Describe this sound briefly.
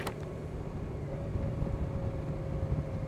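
Honda Gold Wing flat-six engine running steadily at low road speed, with tyre hiss from a wet road.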